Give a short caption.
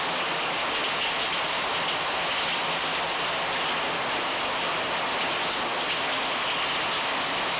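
Heavy rain pouring down onto the street and pavement in a thunderstorm: a loud, steady hiss.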